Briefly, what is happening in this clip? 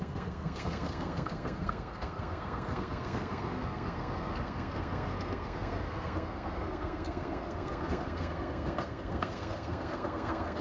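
Melbourne electric trams passing close on street track, steel wheels clacking over rail joints and crossings.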